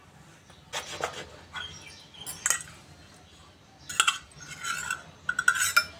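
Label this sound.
bowl on cutting board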